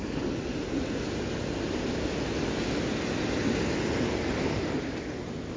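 Surf washing in over sand at the water's edge: a steady rush of breaking waves and foam, broken by a split-second gap just after the start.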